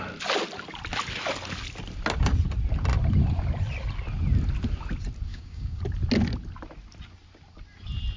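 Gear knocking against a plastic fishing kayak as the paddle and landing net are handled. Scattered clicks and a low rumble run through the middle, and one sharp knock about two-thirds of the way in is the loudest sound.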